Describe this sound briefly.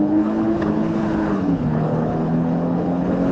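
2010 Ford Taurus Limited's 3.5-litre DOHC V6 accelerating, picked up by a microphone on the hood.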